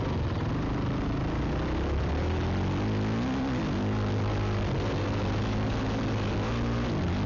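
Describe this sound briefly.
Dirt bike engine being ridden along a trail, its pitch rising and falling again and again with the throttle, over a steady rushing hiss.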